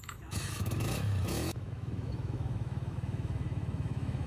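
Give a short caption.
Motorcycle engine running while riding through city traffic, with a steady low pulsing drone.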